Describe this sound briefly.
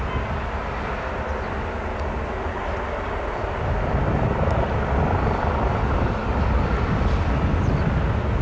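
MBB-Kawasaki BK117-A3 twin-turbine helicopter hover-taxiing low over the airfield.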